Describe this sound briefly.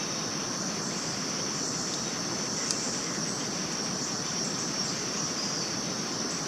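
Steady, high-pitched drone of an insect chorus.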